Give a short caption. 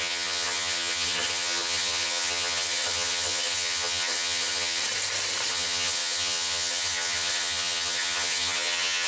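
Raw chicken pieces sizzling in hot oil with garlic in a nonstick pot, stirred with a silicone spatula that gives scattered light scrapes and taps.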